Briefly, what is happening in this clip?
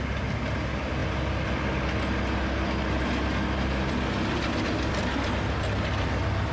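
Kubota tractor engine running under load while the Claas Variant 465 RC round baler picks up and rolls hay into a bale.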